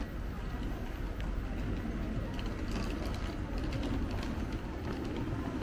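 Urban street ambience: a steady low rumble, with faint scattered ticks and clicks around the middle.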